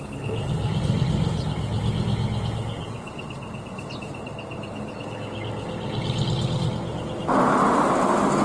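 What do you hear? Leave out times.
Dekotora diesel truck with a split exhaust manifold (mani-wari) and dual mufflers running at low speed, its exhaust note swelling and fading several times as it pulls away and passes. A steady high insect buzz runs underneath for much of the time.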